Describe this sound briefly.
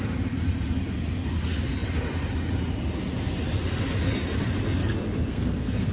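Freight train cars rolling past at speed: a steady, loud rumble of steel wheels on rail, with repeated clacks as the wheels cross rail joints.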